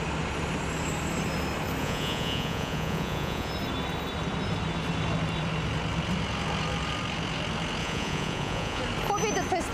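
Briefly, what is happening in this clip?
City street traffic: trucks, vans and a bus running close by.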